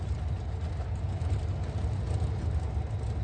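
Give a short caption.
Safari jeep's engine running steadily as it drives along a dirt forest track, heard as a low, even drone from on board the vehicle.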